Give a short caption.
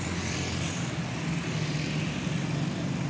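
Steady road traffic noise: passing vehicles' engines and tyres.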